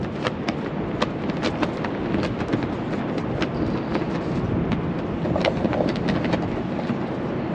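Wind buffeting the microphone: a steady rush of wind noise with many faint, scattered clicks.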